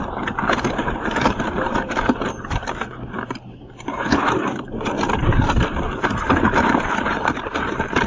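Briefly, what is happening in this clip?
The wheels of a pushed IDS GeoRadar 4 Lite ground-penetrating radar cart rolling steadily over pavement.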